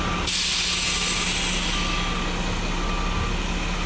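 A heavy-duty tow truck's diesel engine running while its reverse alarm beeps about once a second. About half a second in, a sudden loud hiss of released air, as from the truck's air brakes, starts and slowly fades.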